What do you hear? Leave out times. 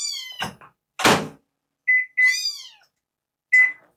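Hungry kittens meowing insistently, begging for food.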